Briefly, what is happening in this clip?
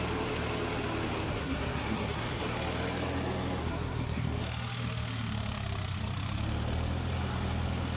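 John Deere 5045D tractor's three-cylinder diesel engine running steadily, heard from the driver's seat while it drives a rotary tiller through flooded paddy mud.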